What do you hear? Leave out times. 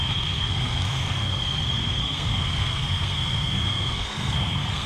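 Greenworks 24-volt 10-inch cordless chainsaw running flat out as it cuts through a roughly 6-inch tree branch, its electric motor and chain giving a steady high whine.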